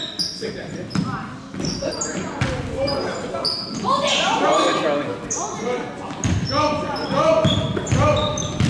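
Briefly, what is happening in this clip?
A basketball bouncing on a gym floor, echoing in a large hall, amid the overlapping shouts and chatter of players and spectators.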